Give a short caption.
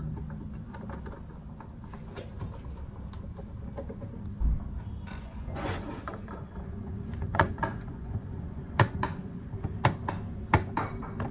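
Small screwdriver unscrewing screws from a computer keyboard's plastic underside, with scattered irregular clicks and ticks of the tool and the plastic case being handled, over a faint steady hum.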